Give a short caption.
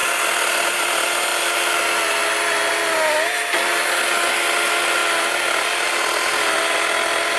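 DeWalt DCCS677 60V brushless battery chainsaw with a 20-inch bar cutting through a log: a steady electric motor whine with chain and wood noise, its pitch dipping briefly under pressure but never stalling. Its single-speed trigger keeps the motor at one speed.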